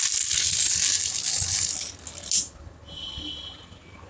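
A spiral chain of small wooden dominoes toppling one after another on a marble floor: a fast, continuous clatter for about two seconds, then one last sharp click.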